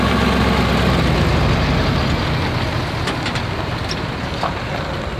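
Pickup truck engine running low and steady as it slowly tows a travel trailer past, fading a little as it moves away.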